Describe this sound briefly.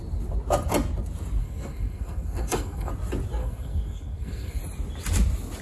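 Irregular light taps and clicks of hand work on car sheet metal, scattered unevenly with no steady rhythm.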